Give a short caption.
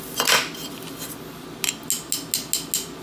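Small sharp metallic clicks from hands handling a ring and a metal-cased folding jeweler's loupe.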